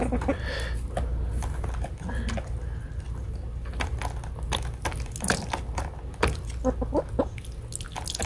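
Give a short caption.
Hens clucking in several bouts of drawn-out calls.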